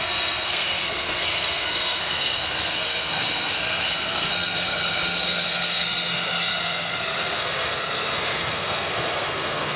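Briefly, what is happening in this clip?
Jet airliner engines running, with a high whine that slowly falls in pitch.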